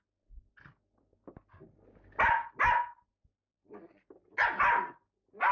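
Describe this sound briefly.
Bichon Frise barking in play: about eight sharp barks, in ones and quick pairs, the last one longer.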